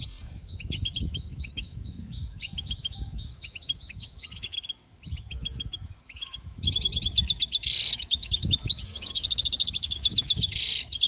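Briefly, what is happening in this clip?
European goldfinch singing: fast, twittering trilled phrases broken by short pauses, over a low rumble.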